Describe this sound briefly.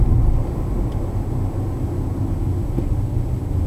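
Car interior noise while driving on a highway: a steady low rumble of engine and tyres on asphalt.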